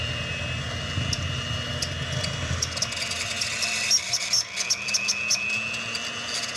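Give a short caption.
Electric hand mixer running with its beaters in brownie batter in a plastic bowl. The motor's high whine sags in pitch and recovers several times as the batter loads the beaters, with runs of clattering clicks.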